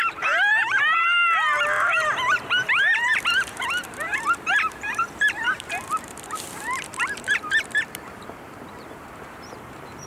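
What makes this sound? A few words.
coyote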